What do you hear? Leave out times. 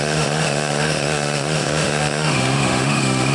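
Small 5 HP engine of a CY80 mini rotary tiller running steadily under load while its rotary blades work the soil, the note wavering slightly as the load changes.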